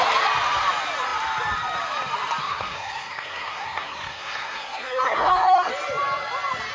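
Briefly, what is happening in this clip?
Basketball dribbling on a hardwood gym court under the steady talk of spectators in the stands.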